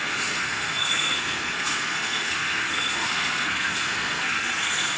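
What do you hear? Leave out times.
Steady, loud rushing noise of a stainless-steel spiral boiling line in operation, with a faint high-pitched whine on and off.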